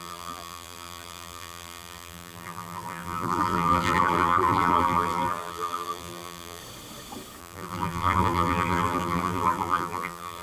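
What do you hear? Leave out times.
Scuba diver breathing through a regulator underwater.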